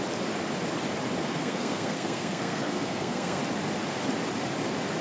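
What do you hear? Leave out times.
Steady, even rushing of water, unbroken throughout.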